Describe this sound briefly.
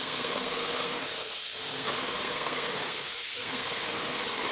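Airless paint sprayer spraying paint onto a wall.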